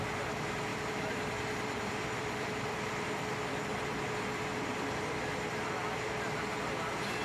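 River boat's engine running steadily, heard on board, a constant hum over a wash of engine and water noise.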